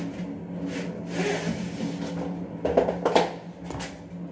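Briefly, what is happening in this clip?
Scattered clicks and knocks from handling the parts of a tube-light fixture in an elevator ceiling.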